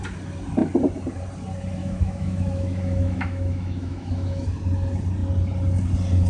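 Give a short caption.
Komatsu PC200-8MO excavator's diesel engine running steadily, its note swelling and easing as the machine swings a concrete slab hung on a chain. A few sharp knocks.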